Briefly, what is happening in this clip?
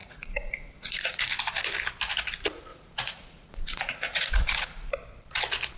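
Computer keyboard typing.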